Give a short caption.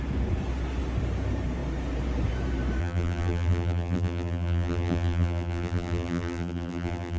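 Steady low rumble of a moving road vehicle: engine and road noise.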